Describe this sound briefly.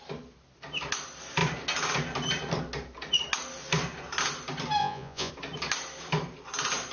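Manual two-tooth band saw setting machine being worked stroke after stroke with its hand lever: repeated metallic clicking and clattering with short squeaks as the steel blade is advanced and two teeth are set at a time.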